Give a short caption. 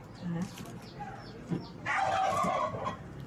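Kitchen knife tapping on a wooden chopping board in scattered single strokes while slicing spring onions.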